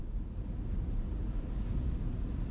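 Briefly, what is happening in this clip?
Steady in-cabin road noise of a car driving on a wet road in rain: low rumble of the engine and the tyres on the wet pavement.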